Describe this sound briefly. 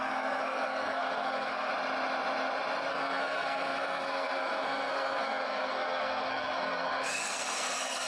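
Model excavator's chainsaw head cutting through a log: its motor whines steadily, the pitch sagging slightly as the chain works through the wood.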